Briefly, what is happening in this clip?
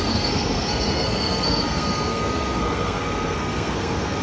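A DB Class 185 electric locomotive and its tarpaulin-covered freight wagons rolling past, with several steady high squealing tones over the rumble of the wheels.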